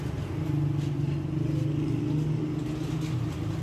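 An engine running steadily at idle, a low even hum with its overtones.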